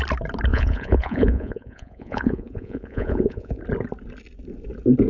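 Water gurgling and sloshing around a camera held underwater, loudest in the first second and a half, then quieter irregular gurgles.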